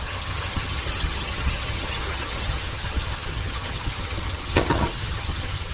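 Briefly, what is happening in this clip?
Raw squid pieces hitting hot oil in a metal wok and sizzling loudly, the sizzle slowly dying down as they fry.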